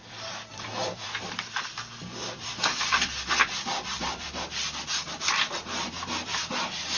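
Hands rubbing and pressing a self-adhesive mounting plate and its paper backing onto a painted wall: a run of short scraping rubs, busier in the second half.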